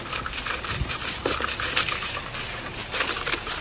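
Footsteps crunching on a leafy dirt trail: irregular crackles and crinkles, with a low thump about a second in.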